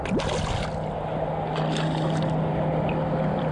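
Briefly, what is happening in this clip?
Water splashing and sloshing as a hooked speckled trout thrashes at the surface and is brought to hand by a wading angler, with many short splashes.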